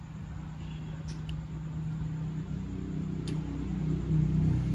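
A low engine hum growing steadily louder over a few seconds, with a few faint clicks.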